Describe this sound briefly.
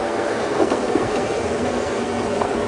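Open safari vehicle driving along a dirt road.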